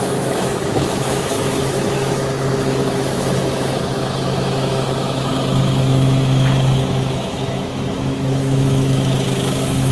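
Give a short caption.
Walk-behind gasoline lawn mower running steadily while mowing grass.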